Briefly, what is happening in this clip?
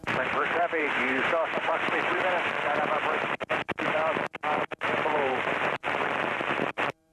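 Voice radio traffic over the helicopter's headset intercom. It is a narrow, noisy voice with several brief dropouts.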